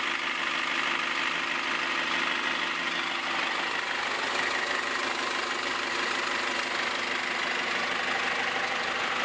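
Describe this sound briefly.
2013 GAZ Gazelle's 2.8-litre turbocharged inline-four diesel idling steadily, with a diesel clatter.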